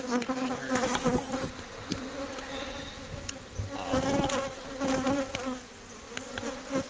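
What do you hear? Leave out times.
Dense buzzing of many honey bees flying around an opened hive, a steady low hum that swells and fades as bees pass close. A few sharp knocks sound over it.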